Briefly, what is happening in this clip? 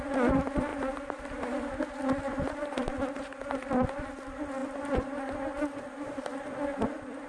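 Honeybees buzzing around an opened hive, a steady hum, with several sharp knocks and bumps from the wooden hive box and lid being handled.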